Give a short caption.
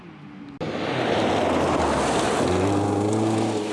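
Audi rally car's engine on a loose gravel stage.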